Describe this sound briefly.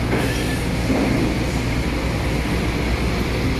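Powder-coating spray booth running: a steady low mechanical hum with the hiss of compressed air from the spray gun.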